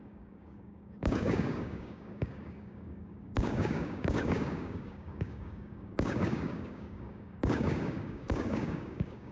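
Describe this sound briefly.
Tres (Thing 3) 300-shot compound firework cake firing.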